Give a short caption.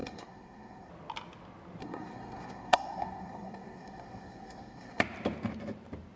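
Plastic housing of a battery-powered dummy dome security camera being handled and fitted together: irregular sharp clicks and taps, with a few louder snaps spread through.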